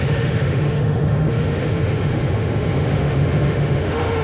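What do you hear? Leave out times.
Indian Railways diesel locomotive running, heard from inside its cab: a steady engine rumble with wheel and rail noise.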